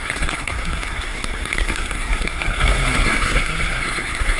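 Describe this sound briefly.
A sled sliding fast over packed snow: a steady scraping hiss of the sled on the snow, with many small bumps and knocks as it runs over the uneven trail.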